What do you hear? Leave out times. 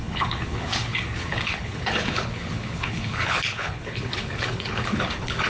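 Close-miked chewing of food: soft wet mouth clicks and crunches at irregular intervals.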